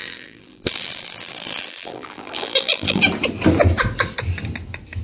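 A loud, cat-like hiss made by a person, lasting about a second, the household's sound that tells the dogs the cat has come downstairs. Then Cane Corsos scramble off the couch and run across a tile floor in a flurry of clicking claws and thumps.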